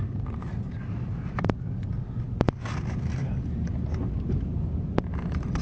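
Steady low rumble of a car driving slowly, heard from inside the cabin, with a few sharp clicks about one and a half and two and a half seconds in.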